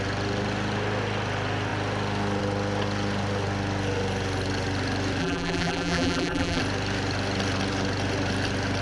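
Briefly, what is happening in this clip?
Honda engine of a Toro Super Recycler walk-behind rotary mower running steadily under load as it cuts moderately wet, tall grass, with an even, unchanging drone.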